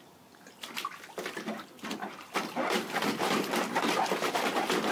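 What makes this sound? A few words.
dog splashing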